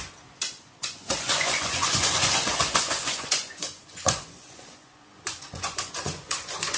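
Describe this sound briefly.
Crow bathing in a plastic basin of water, splashing in bouts: scattered splashes.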